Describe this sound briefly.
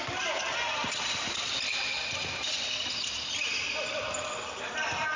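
Basketball being dribbled on a hardwood gym floor during play, with sneakers squeaking and players and spectators talking and calling out, all echoing in a large gym.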